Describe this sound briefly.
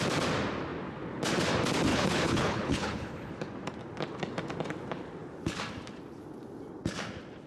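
Professional fireworks display heard from right beside the firing site: aerial shells and rockets launching and bursting in quick succession, sharp bangs with crackling between them.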